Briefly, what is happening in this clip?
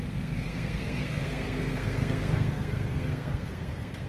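Street traffic noise.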